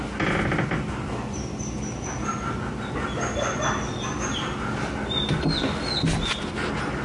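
A dog whining faintly in thin, high, wavering squeaks, with a few soft knocks near the start and again past the middle.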